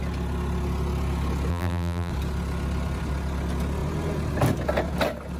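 Propane forklift engine idling steadily, with a few sharp clanks about three quarters of the way through.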